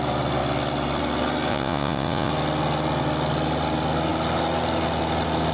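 Belarus tractor's diesel engine running at a steady pitch under heavy load as it pulls a fully loaded sugarcane trolley.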